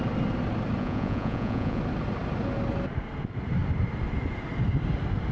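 Outdoor city ambience: steady traffic noise with a low rumble, the sound shifting about three seconds in.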